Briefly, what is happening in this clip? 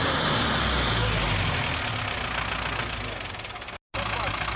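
Cab-over 4x4 army truck's engine revving hard under load as it drives through a muddy stream, its pitch rising and falling.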